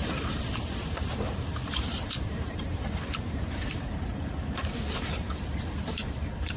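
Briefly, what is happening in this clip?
Close-up eating sounds: biting and chewing, with many sharp crunchy clicks at irregular intervals, over a steady low rumble.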